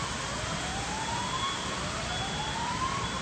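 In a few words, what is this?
siren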